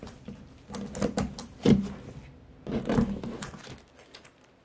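Plastic comic-book bags crinkling and rustling as the bagged comics are handled and shuffled, in a few short spells that die away near the end.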